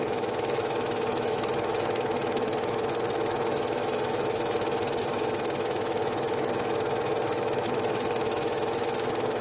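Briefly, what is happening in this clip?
Cine film projector running steadily, its motor and film-advance mechanism making a continuous mechanical whirr.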